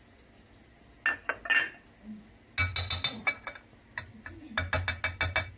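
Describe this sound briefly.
Kitchen utensils clinking and knocking against a glass mixing bowl and small dishes as seasoning is added.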